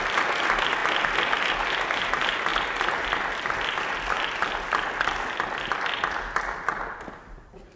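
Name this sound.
audience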